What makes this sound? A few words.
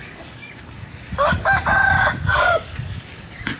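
rooster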